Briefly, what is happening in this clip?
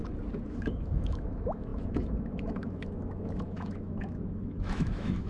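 Water lapping and sloshing against a kayak's hull in wind, with scattered small knocks and clicks.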